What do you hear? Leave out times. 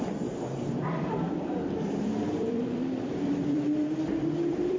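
Meitetsu Panorama Super electric train pulling out of an underground station.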